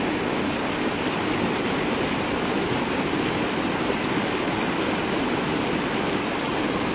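Stream water rushing steadily over a rocky riffle and small cascade.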